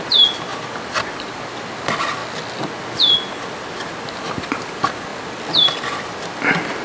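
New cabin air filter being pushed and worked back and forth into its plastic housing behind the glove box of a 2010 Hyundai Elantra, with scattered clicks and rustles. Three short, high squeaks that drop in pitch come about every two and a half seconds.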